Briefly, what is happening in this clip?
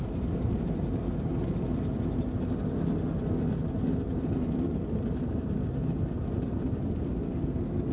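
Christen Eagle biplane's piston engine and propeller running steadily as the aircraft taxis, a continuous rumble heard from the open cockpit.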